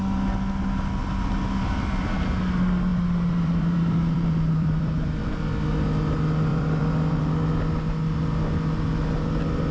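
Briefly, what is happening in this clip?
A vehicle engine droning steadily under way, its pitch dipping slightly and recovering several times, over road and wind rush.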